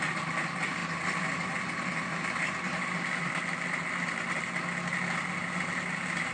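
Electric countertop blender motor running steadily, blending a liquid mix of dates and bidara leaves in water.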